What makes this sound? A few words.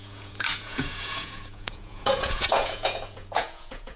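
hot-wire cutter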